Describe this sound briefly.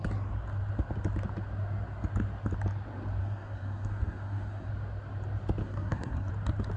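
Typing on a computer keyboard: irregular runs of key clicks over a steady low hum.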